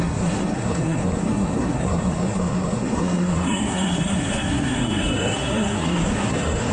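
Steady outdoor city background rumble with a low hum, typical of distant road traffic. About three and a half seconds in, a faint high-pitched tone comes in for a couple of seconds.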